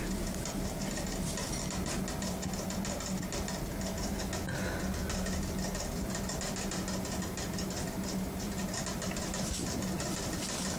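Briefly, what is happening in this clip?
Pet rats digging and scrabbling through wood-shaving bedding: a steady crackly patter of rustling shavings.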